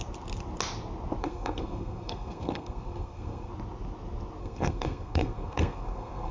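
Small plastic clicks and taps of Pinypon toy figure parts being pulled off and pushed on by hand. The clicks are scattered, with a few louder ones about four and a half to five and a half seconds in.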